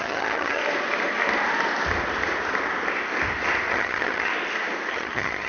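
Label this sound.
applause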